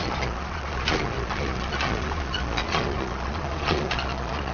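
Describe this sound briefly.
Loaded narrow-gauge clay wagons rolling, rumbling, with wheels clicking and clanking over the rail joints.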